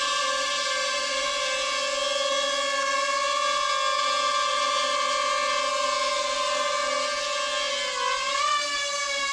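Ryze Tello mini quadcopter drone hovering just after take-off, its propellers giving a steady high whine. Near the end the pitch dips and then rises sharply as the motors change speed.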